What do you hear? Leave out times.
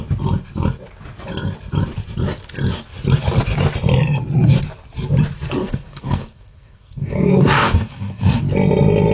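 A sow and her piglets vocalizing: a busy run of short grunting sounds.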